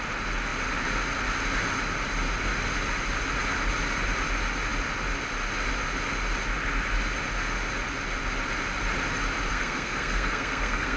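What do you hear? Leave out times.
Wind rushing over a camera on a moving motorcycle, with the bike's running and road noise underneath.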